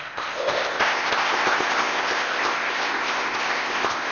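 A large audience applauding: many hands clapping that start about half a second in, swell, then hold steady.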